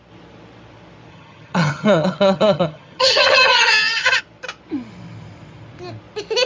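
Young girl laughing: giggles start about two seconds in, the loudest and highest-pitched stretch comes about three to four seconds in, and softer vocal sounds follow near the end.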